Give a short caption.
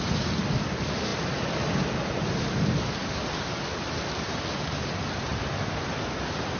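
Heavy rain falling steadily, with thunder rolling underneath.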